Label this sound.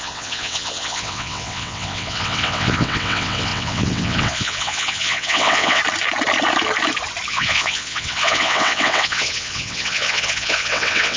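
running water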